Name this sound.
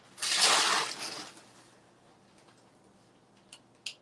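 rustling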